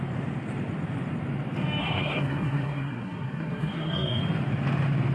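Diesel train approaching, its low engine hum growing steadily louder, with a short horn toot about one and a half seconds in.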